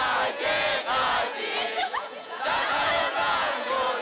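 A group of teenagers singing loudly together in short, shouted phrases, with one boy's voice to the fore.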